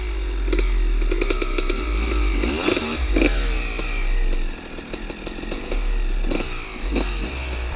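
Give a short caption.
Dirt bike engine being ridden on a rough trail, the revs rising and falling again and again as the throttle is opened and closed, over a steady low rumble.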